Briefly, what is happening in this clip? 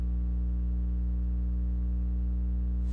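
Steady low electrical hum with a row of evenly spaced higher overtones, unchanging throughout.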